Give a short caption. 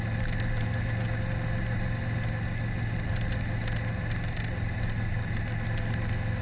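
Motorcycle engine running steadily while riding.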